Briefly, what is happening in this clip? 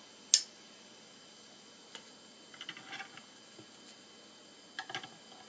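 Scattered light metallic clicks and taps of an open-end wrench and water-pump pliers on two nuts on a threaded rod, as the nuts are tightened against each other to lock them.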